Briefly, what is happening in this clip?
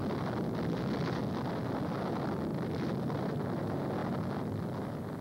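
Loud, continuous rumble of a huge explosion, starting suddenly, holding steady.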